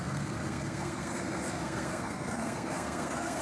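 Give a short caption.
UAZ 469 off-road vehicle's engine running hard under load through mud, the revs rising and falling, with the pitch dropping sharply several times as the throttle comes off.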